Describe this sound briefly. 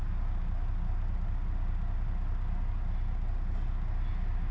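A London bus's engine idling steadily with a constant low rumble while the bus stands still.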